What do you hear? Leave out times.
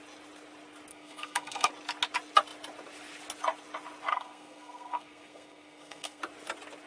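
Scattered small clicks and plastic clatters from hands handling a Janome sewing machine: turning its selector dial and threading it. The sounds come in short clusters with quiet between them, over a faint steady hum.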